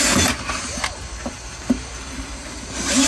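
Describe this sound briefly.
Cordless drill boring holes through the boat's hull.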